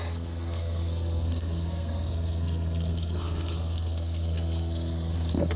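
Insects trilling steadily in a thin, high tone over a low, steady hum.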